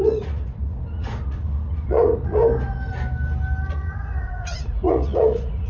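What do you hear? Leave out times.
A dog barking.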